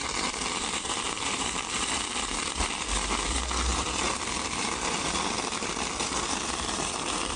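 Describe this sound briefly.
Pyrotechnic castillo towers burning: a steady, dense hiss of spark fountains with constant crackling.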